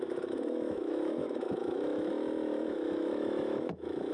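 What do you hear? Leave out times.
Dirt bike engine revving up and dropping back again and again at crawling speed on a rough trail.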